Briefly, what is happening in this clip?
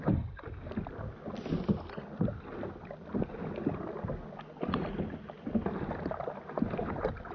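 Water splashing and lapping against the hull of a plastic sit-on-top kayak as it is paddled, with the splash of the double-bladed paddle's strokes; irregular, with a few louder slaps.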